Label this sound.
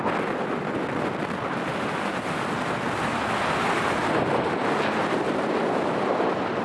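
jet engine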